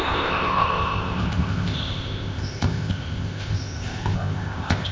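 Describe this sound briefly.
Volleyball play: repeated sharp smacks of a volleyball being hit and bouncing, at irregular intervals, mixed with players' voices calling out, over a steady low rumble.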